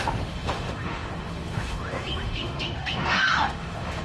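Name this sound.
water splashing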